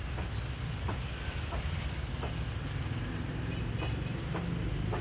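Cleaver chopping meat on a wooden block, a sharp knock about every two-thirds of a second, over a steady low rumble of street traffic.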